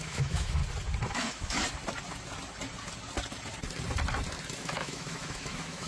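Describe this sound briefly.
Hand shovel working a sand-and-cement mix: irregular sharp knocks and scrapes of the blade against the mix and the wooden box, over an intermittent low rumble.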